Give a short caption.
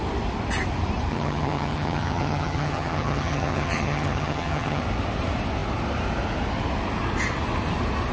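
Road traffic circling a busy cobblestone roundabout: a steady rumble of cars, a bus and motorcycles driving past, with three brief clicks spread through it.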